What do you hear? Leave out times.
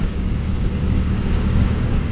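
Yamaha motorcycle engine pulling steadily at cruising speed, heard from the rider's own bike under heavy wind rush on the microphone.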